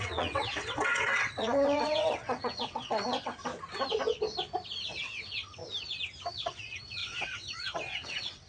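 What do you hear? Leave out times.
Aseel chickens clucking in a pen: many short repeated calls.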